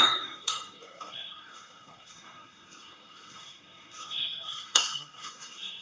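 Hands rubbing damp ragi flour in a metal bowl, mixing it to a crumbly, lump-free texture for puttu. A soft rustle is broken by a few sharp, briefly ringing clinks against the bowl. The loudest come just after the start and about five seconds in.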